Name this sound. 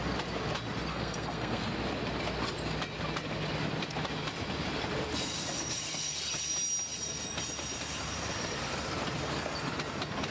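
steam train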